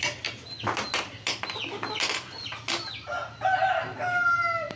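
Chickens clucking in short, irregular calls, then from about three seconds in a longer, drawn-out chicken call of a second and a half.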